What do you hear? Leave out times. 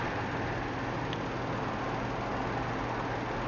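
Steady room noise: a low hum under an even hiss.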